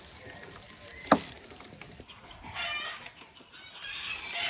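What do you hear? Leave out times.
Chickens clucking and a rooster crowing several times.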